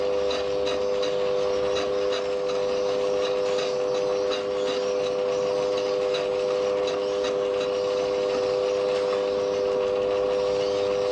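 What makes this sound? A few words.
lathe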